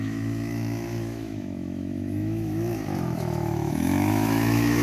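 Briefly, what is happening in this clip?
GY6 150cc single-cylinder four-stroke scooter engine powering a go-kart, driving around and revving, its pitch rising and falling with engine speed.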